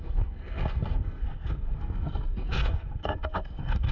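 Boots of a firefighter in turnout gear walking briskly on asphalt, with carried tools and hose jostling, over a low rumble of rubbing and wind on a body-worn camera. A quick run of clicks comes about three seconds in.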